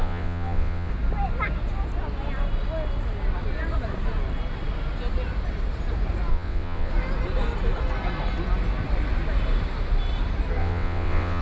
Regional department store shopping mall, Traffic Sound, Street, with moving pedestrians, Binaural recording, Zoom H6+ Soundman OKM II